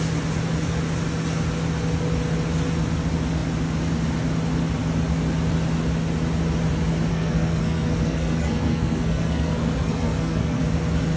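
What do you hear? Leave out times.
Steady hum of an electric fan or blower motor, with a constant low tone and a fainter higher one.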